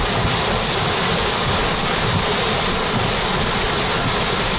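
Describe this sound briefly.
Heavy wind-driven rain and hail pelting a vehicle's roof and windshield, heard from inside the car as a loud, dense, unbroken roar with a low rumble underneath.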